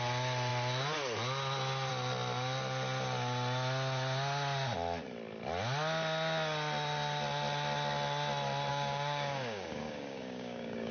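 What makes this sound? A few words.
chainsaw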